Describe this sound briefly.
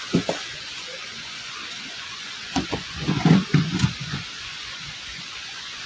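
A steady hiss runs throughout.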